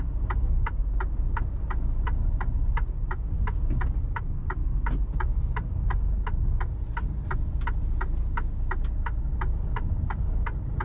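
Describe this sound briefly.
Inside the cab of a Mercedes Actros truck.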